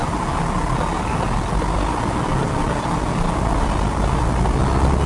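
Steady loud rumble of a vehicle on the move: engine and road noise.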